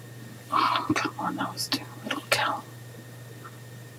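A woman whispering or muttering under her breath for about two seconds, a little after the start, otherwise near silence.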